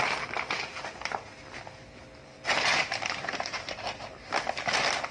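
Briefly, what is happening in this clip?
Sheet of brown kraft paper crinkling and rustling in irregular bursts as kittens pounce on, paw at and crawl under it.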